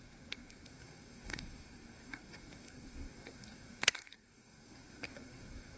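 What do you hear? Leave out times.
European starling pecking and probing for seed in snow close to the microphone: irregular soft taps and crunches.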